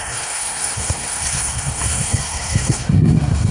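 A lit smoke ball hissing as it catches and starts pouring out orange smoke, the hiss building near the end. Wind rumbles on the microphone underneath.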